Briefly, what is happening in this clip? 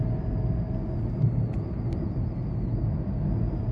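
Steady road and engine noise inside a moving Renault car's cabin at highway speed.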